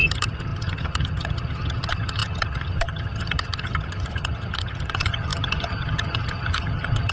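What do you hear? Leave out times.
Honda XR150 single-cylinder motorcycle riding in the rain, heard from an on-board camera: a steady engine and wind rumble with raindrops ticking sharply on the camera.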